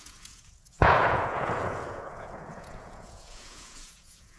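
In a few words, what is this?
gunshot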